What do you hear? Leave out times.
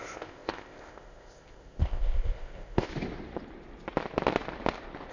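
Fireworks display going off overhead.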